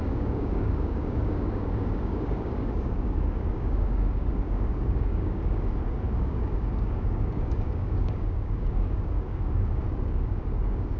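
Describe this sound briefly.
A car driving slowly: a steady low rumble of engine and road noise.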